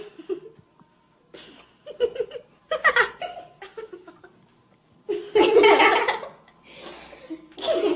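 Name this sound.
laughter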